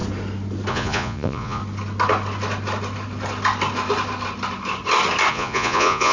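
Irregular light clicking, rattling and rustling of small objects being handled and rummaged through, over a low steady hum that partly drops away about four seconds in.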